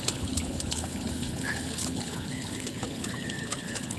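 Light rain falling onto calm sea water: scattered soft ticks over a low steady wash, with a faint thin whistle about three seconds in.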